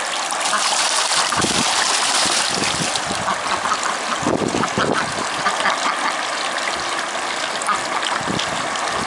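Steady trickle of water running into a small duck pond, with irregular small splashes as ducks bathe and dabble with their bills in the water.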